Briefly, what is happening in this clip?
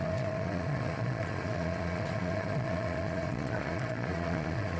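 Soap-factory machinery running steadily.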